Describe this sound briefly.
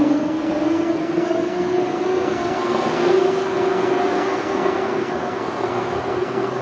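EP07 electric locomotive pulling a passenger train out of the station.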